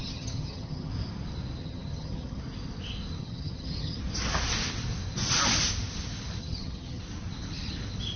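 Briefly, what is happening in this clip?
Steady high-pitched insect drone, with scattered short chirps.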